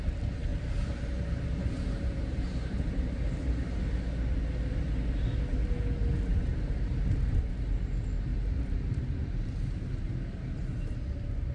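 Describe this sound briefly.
A car driving in city traffic: steady engine and road rumble.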